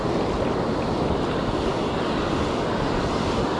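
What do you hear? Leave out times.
Ocean surf breaking and washing in steadily, with wind on the microphone.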